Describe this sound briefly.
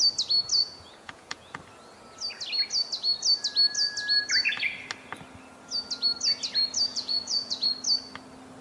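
Coal tit singing.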